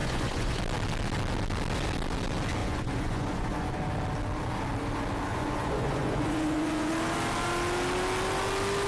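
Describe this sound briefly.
Cadillac CTS-V race car's V8 engine heard from inside the cockpit at full throttle.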